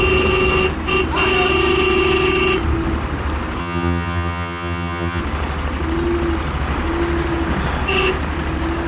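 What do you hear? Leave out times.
Diesel engines of backhoe loaders and a heavy tipper truck running together.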